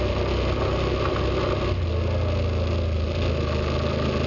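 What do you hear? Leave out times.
Can-Am ATV engine running steadily under way, heard close up from the handlebars, its pitch rising and falling with the throttle.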